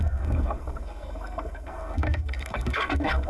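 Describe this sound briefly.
Lake water churning and gurgling around a submerged action camera, heard through its waterproof housing as a heavy low rumble, with bubbles and several sharp knocks.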